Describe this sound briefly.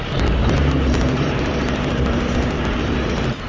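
Diesel engines running.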